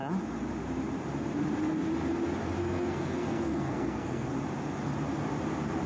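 Steady road traffic noise from cars passing on a multi-lane road, with a low engine rumble over the first few seconds.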